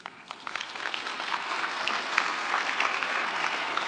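Large audience applauding; the clapping swells over about the first second and a half, then holds steady.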